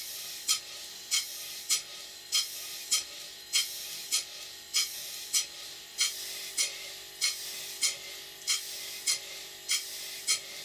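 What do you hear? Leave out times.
Large horizontal single-cylinder model steam engine running steadily.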